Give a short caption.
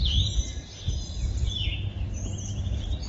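Several songbirds chirping and calling in short, repeated notes in a morning chorus.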